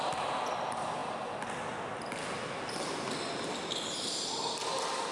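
Sounds of a basketball game in a large gym: a ball bouncing on the court among players' running steps and indistinct voices, all echoing in the hall.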